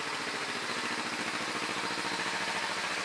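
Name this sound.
motorcycle engine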